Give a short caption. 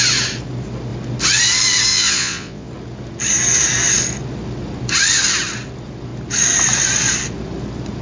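Electric servo motors of a LEGO Mindstorms EV3 GRIPP3R robot whining in about fifteen short bursts as it is driven by infrared remote, turning on its tracks and working its claws.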